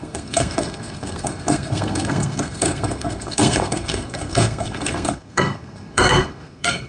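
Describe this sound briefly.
Wire whisk stirring thick kefir pancake batter in a bowl, scraping and ticking against the sides.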